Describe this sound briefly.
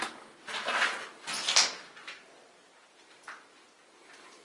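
Footsteps crunching and scraping over rubble and grit on a concrete floor.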